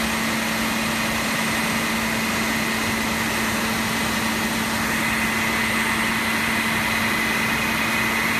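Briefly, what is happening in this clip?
Fire engines running steadily, a loud continuous engine hum with a steady tone.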